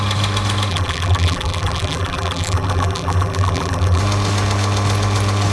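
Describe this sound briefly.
Bench-top lubricant friction-test machine running.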